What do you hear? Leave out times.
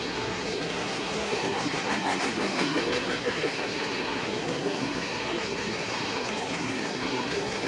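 Freight train of mixed tank cars, refrigerated boxcars and covered hoppers rolling past close by, wheels clattering steadily over the rails. It grows briefly louder.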